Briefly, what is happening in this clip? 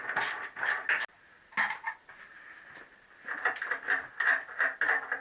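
Metal clinks and light knocks of a spanner on the petrol tap fittings of a motorcycle fuel tank as they are worked loose. They come in two clusters of quick clicks with a quiet gap between.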